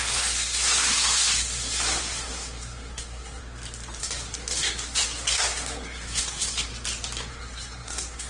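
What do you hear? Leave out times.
Trading-card packs being torn open and hockey cards slid and flicked through by hand: a string of paper clicks and wrapper crinkles.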